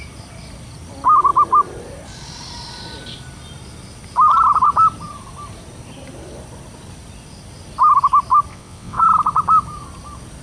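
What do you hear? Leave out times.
Zebra doves cooing.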